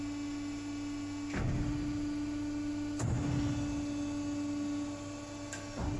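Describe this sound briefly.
Kasto KASTOTEC AC 3 automatic band saw running with a steady hum, broken by four mechanical clunks as its vise jaws clamp and its feed moves the bar stock forward.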